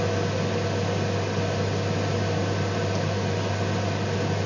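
Steady hum and whir of a running kitchen appliance's fan motor, even throughout with a faint steady tone.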